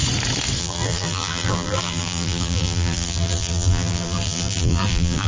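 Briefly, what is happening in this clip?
Tiny steel spatula scraping and clinking against a miniature steel pan while ginger-garlic paste is stirred: scattered light metallic clicks.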